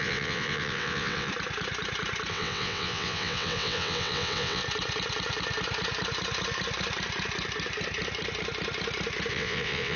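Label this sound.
mini bike engine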